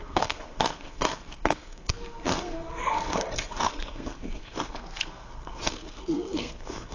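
Crisp, flaky pan-fried stuffed flatbread being bitten and chewed close to the microphone: a run of crunchy crackles, several a second.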